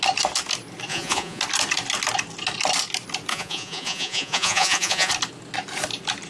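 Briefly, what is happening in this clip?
Typing on a computer keyboard: runs of rapid key clicks broken by short pauses.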